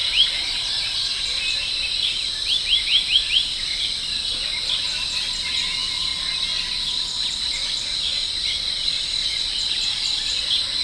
種瓜路4-2號, TaoMi Li, Puli Township - Early morning
Birdsong, Chicken sounds, Frogs chirping, Early morning